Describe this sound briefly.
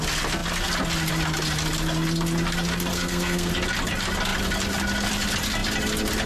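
Mitsubishi Colt 1.6 rally car's four-cylinder engine heard from inside the cabin, pulling hard on a gravel stage.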